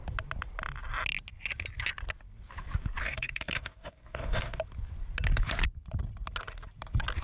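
Irregular scrapes and clicks of fly line being stripped in by hand while a hooked trout is played close in, with the trout splashing at the surface.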